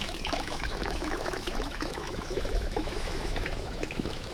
Ottilienquelle, Paderborn, Deutschland - Ottilienquelle ueber Wasser
a fountain
of reciprocity
back and forth
appreciating
every offer of yours
never
complaining
about
one of your moves
or moods
a place for swimming
out in the open
sky
Nordrhein-Westfalen, Deutschland, 11 July